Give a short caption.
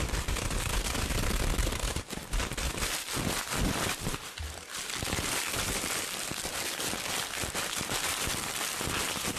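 Clear plastic packaging crinkled and squeezed fast and hard right against the microphone, making dense, crackling rustle throughout.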